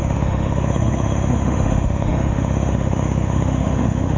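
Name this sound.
motorcycle engine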